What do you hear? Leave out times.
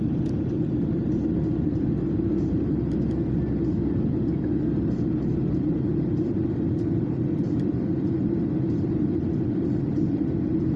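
Cabin noise inside a SpiceJet Boeing 737 in flight: the steady low rumble of the jet engines and the air rushing past the fuselage, holding at one level throughout.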